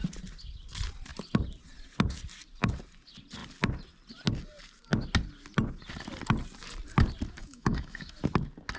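A series of sharp knocks at a fairly even pace, about one every two-thirds of a second, stopping just before the end.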